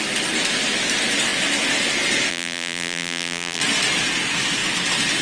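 N scale model train of cabooses rolling along the track: a steady, even hiss of small wheels on the rails with faint scattered clicks.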